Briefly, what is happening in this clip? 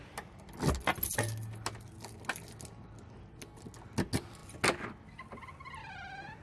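Keys jangling and a key being worked in a front-door lock, with repeated metallic clicks and knocks.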